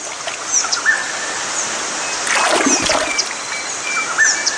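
River ambience: birds calling in short chirps and brief whistles over a steady wash of water, with a louder splash of water a little past halfway.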